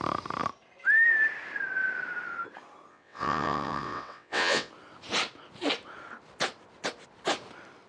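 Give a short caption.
A person snoring: three long snores.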